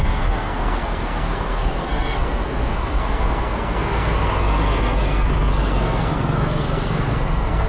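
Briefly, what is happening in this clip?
Steady road traffic noise from cars driving around a roundabout.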